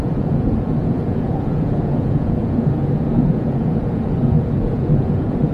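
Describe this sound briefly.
Jet airliner cabin noise at cruise: the engines and rushing air heard from inside the cabin as a steady, even low drone.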